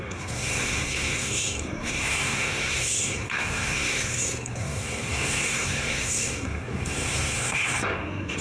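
Flaxseeds poured from a steel bowl into a steel bowl of mashed potato: a dry, hissing rush of small seeds that comes in several surges, with one sharp click a little under three and a half seconds in.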